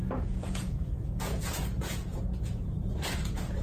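A few scattered light clicks and knocks from a plastic motorcycle windscreen and its mounting hardware being handled, over a steady low hum.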